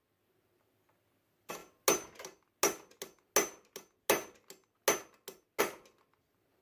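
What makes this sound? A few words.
hammer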